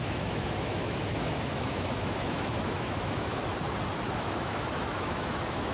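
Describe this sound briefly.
Rushing water of a fast rocky stream running over boulders and small rapids, a steady, even rush with no change throughout.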